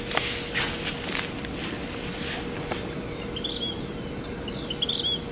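Vermilion flycatcher singing at night: two short phrases of quick stuttered high notes, one almost three and a half seconds in and another near the end. Rustling crackles come first, over a steady faint hum.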